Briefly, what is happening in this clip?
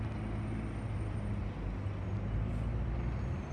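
A car engine idling nearby: a steady low hum with no revving, over open-air background noise.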